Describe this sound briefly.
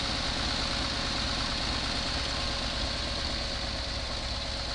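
Carbureted engine idling steadily at operating temperature, close up and loud, with one quart of Marvel Mystery Oil in its oil. No lifter tick stands out; the owner says the tick was not present with the Marvel Mystery Oil in.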